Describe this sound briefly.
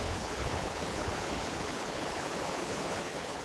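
Mountain waterfall and stream rushing and splashing over rocks in a steady, loud rush of water.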